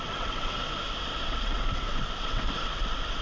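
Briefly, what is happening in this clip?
Surf washing and breaking against shore rocks, with wind buffeting the microphone as a low rumble.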